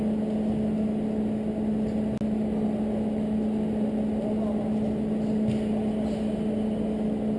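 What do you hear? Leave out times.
A steady machine hum with a constant low tone.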